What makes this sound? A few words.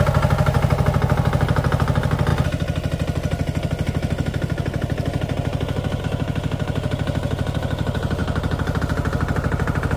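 tractor engine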